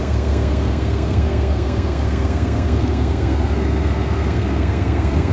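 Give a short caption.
Heavy diesel engine hum of buses and street traffic, steady and loud.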